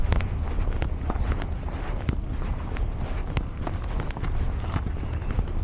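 Footsteps crunching on an icy, snow-packed trail at a steady walking pace, about two steps a second.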